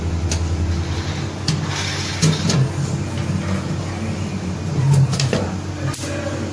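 A screwdriver undoing the screws of a metal cover plate on an air-conditioner outdoor unit, with scattered light clicks and scrapes. A steady low hum runs underneath.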